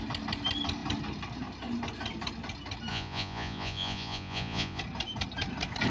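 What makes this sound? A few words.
tractor engine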